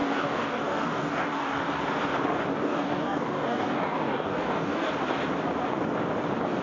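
Steady rush of wind buffeting the microphone and water churning past the hull of a moving ferry.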